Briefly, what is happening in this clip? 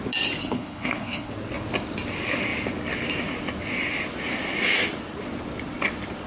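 Close-up chewing of a sushi roll: soft wet mouth clicks and squelches throughout.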